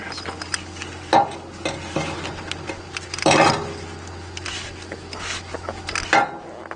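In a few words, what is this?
strap wrench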